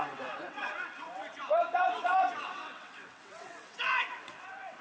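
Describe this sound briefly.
Spectators' voices: men talking and calling out with indistinct words.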